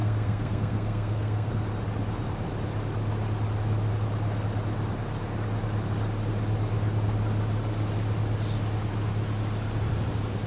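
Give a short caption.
Boat engine running steadily under way, a constant low hum, with an even rush of water and wind.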